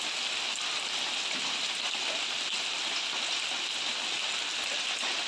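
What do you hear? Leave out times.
Steady rain falling on trees and foliage, an even hiss, with a couple of sharper single taps.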